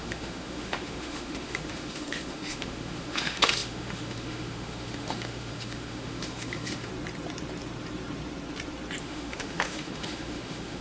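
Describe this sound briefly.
A cat eating bits of food offered on chopsticks.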